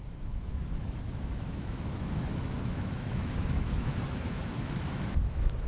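Ocean surf with wind buffeting the microphone: a steady rush of noise over a heavy low rumble.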